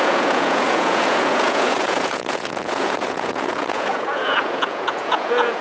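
Loud, steady rushing like strong wind blowing across the microphone, easing after about two seconds into a few scattered knocks. People begin chattering and laughing near the end.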